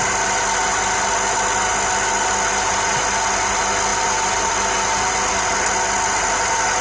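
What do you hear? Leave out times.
Big Chinese metal lathe running steadily while repivoting a pocket-watch balance staff, a mechanical whine of several steady tones over a low hum.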